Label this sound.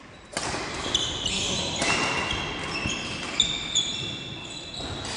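badminton rally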